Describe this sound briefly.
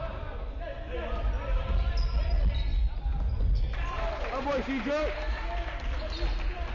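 Basketball game in a gym: a ball being dribbled on the hardwood court and players' and spectators' voices echoing around the hall.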